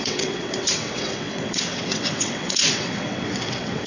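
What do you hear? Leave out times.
Fingernails picking at and peeling the capsule over a wine bottle's cork: scattered, quiet, short crinkling clicks at an irregular pace.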